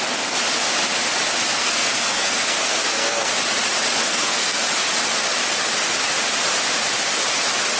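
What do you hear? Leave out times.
Rain-swollen waterfall pouring into flooded, muddy water: a loud, steady rush of falling and churning water.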